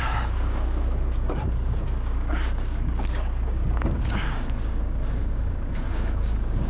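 Boat engine running with a steady low rumble, mixed with water and wind noise.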